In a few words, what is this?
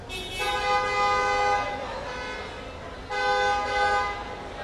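car horn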